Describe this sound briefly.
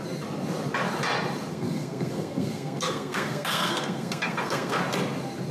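Metal clanks of gym weights and equipment.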